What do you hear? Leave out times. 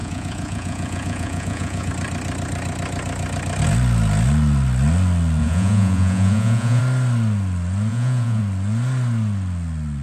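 1981 Volkswagen Rabbit pickup's four-cylinder diesel engine idling steadily.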